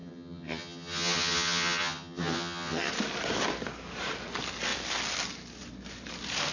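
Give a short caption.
Cardboard shipping box being unpacked by hand, with plastic air-pillow packing crinkling and rustling in irregular bursts and a few longer sweeps of rustling.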